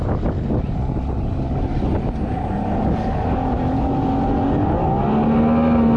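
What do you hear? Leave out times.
Small boat's outboard motor running at speed, with wind buffeting the microphone.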